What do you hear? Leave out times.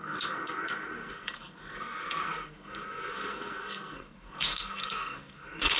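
Small plastic clicks and taps of hands handling a Kyosho Mini-Z RWD car's chassis while AAA batteries are fitted into it. A few sharper clicks stand out.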